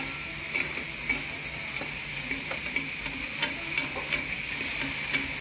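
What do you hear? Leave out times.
Shredded cabbage, batter and bacon sizzling on a hot iron griddle, with a steady hiss. Metal spatulas scrape, chop and tap against the griddle plate in quick, irregular clicks.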